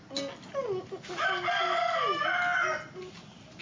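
A rooster crowing once: a few short gliding notes lead into one long, loud held call of nearly two seconds that ends about three seconds in.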